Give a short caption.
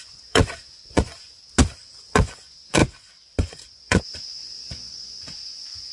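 Bamboo being chopped with a blade.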